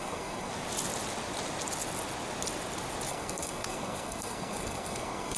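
Steady rush of a shallow river flowing over stones, with scattered sharp clicks and ticks from about half a second in, the loudest about three and a half seconds in.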